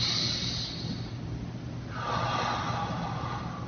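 A man breathing audibly, faint: one long breath at the very start lasting about a second and a half, then a second, lower-pitched breath from about one and a half seconds in.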